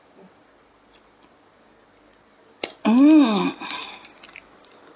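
Small plastic bag of fish sauce crinkling and clicking faintly as fingers pick at its tight knot. About three seconds in, a person's voice makes one loud drawn-out sound that rises and then falls in pitch.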